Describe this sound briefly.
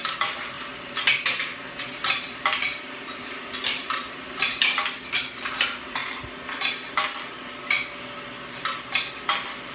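Marbles clattering through a plastic marble run: quick, irregular clicks and rattles as they drop through the chutes and spiral funnels.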